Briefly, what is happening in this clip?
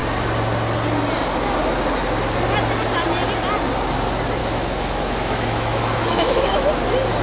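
Crowd babble: many people talking at once in a packed hall, no single voice standing out, with a low hum that comes and goes several times.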